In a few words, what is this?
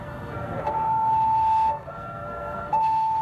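level crossing alarm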